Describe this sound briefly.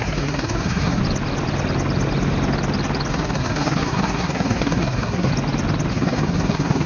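AH-64 Apache helicopter on the ground with its twin turboshaft engines running and main rotor turning: a steady turbine whine and rotor thrum with a fast, fine chopping from the blades.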